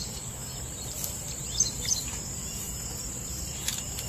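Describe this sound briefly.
Countryside pond-side ambience: a steady high insect drone with groups of short bird chirps, over low wind rumble.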